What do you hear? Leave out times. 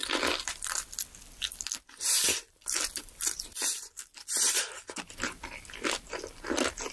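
Close-miked crunching and chewing as someone bites into crispy fried chicken, with sharp crackles of the breaded crust.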